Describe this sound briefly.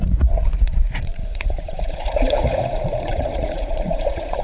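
Gurgling, trickling water.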